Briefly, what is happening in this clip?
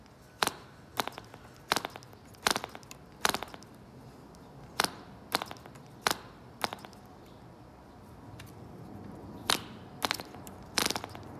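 Elfin 149-copy model diesel engine being hand-started by flicking its propeller with a finger.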